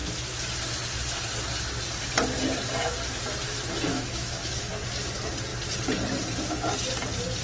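Steady hissing kitchen background over a low hum, with faint voices now and then.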